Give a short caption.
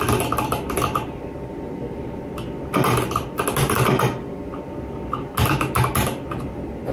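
Typing on a computer keyboard in short runs of keystrokes.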